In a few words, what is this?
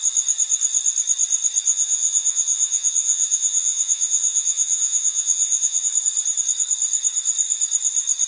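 cricket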